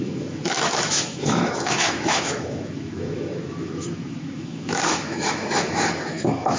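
Red plastic cup used as a round cutter, pressed and twisted down through rolled scone dough onto a wooden table, giving short clusters of taps and scrapes about half a second in, around one and a half to two and a half seconds in, and twice more in the second half.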